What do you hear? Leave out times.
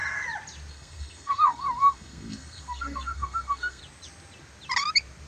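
Pet lorikeet whistling and calling.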